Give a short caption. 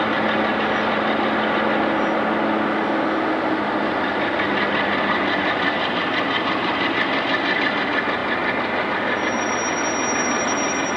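Diesel locomotive engine running as it pulls a freight train slowly past, with the rumble of the train rolling on the rails.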